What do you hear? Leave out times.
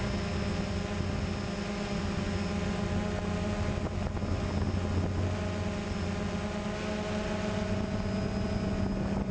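DJI Phantom quadcopter's motors and propellers running in flight, a steady buzzing hum of several tones over a rush of air, heard close up from the camera on the drone.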